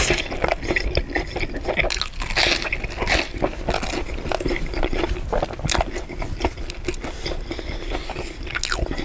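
Close-miked biting and chewing of a toasted grilled cheese and bacon sandwich: crisp, irregular crunches, the loudest just after the start and around two and a half, three and a half and five and a half seconds in.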